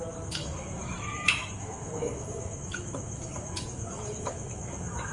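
Chopsticks and a spoon clicking against a rice bowl, a few sharp clicks spread through, with soft chewing between. A steady high insect chirring runs behind it throughout.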